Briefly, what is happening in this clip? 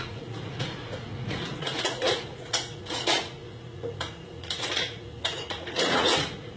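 Kitchen utensils being handled: a spoon and dishes clinking and scraping in irregular knocks.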